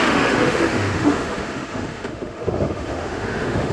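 A car's engine and road noise as a steady rush, loudest in the first second, with a sudden change about two seconds in.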